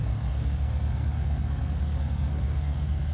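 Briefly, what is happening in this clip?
Diesel engine of an Allis-Chalmers HD-16 crawler dozer running steadily under load as it pushes dirt.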